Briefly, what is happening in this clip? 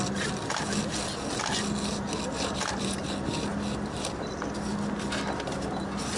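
Steel masonry trowel scraping and spreading cement mortar along the top of a concrete block wall, with a wooden float worked against the wall face: irregular scrapes and clicks over a faint steady hum.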